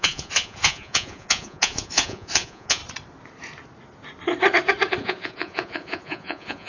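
Shiba Inu pressed against a glass pane, its tongue and paws on the glass: sharp taps about three a second, then after a short pause a quicker run of pitched squeaks from about four and a half seconds in.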